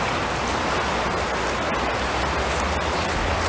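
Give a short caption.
Steady, even rushing hiss with a few faint clicks.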